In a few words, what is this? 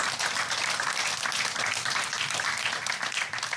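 applause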